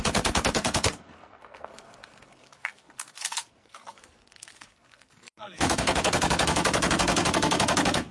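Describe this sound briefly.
Kalashnikov AK-pattern rifle (7.62×39 mm) firing on full automatic.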